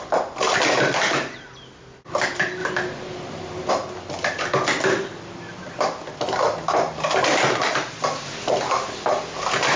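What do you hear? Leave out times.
Plastic sport-stacking cups clicking and clattering as they are rapidly stacked up into pyramids and swept back down on a mat.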